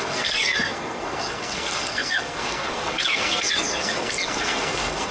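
Smooth-coated otters giving quick runs of short, high-pitched squeaks and chirps, about half a second in and again around three and a half seconds in, over a faint steady hiss.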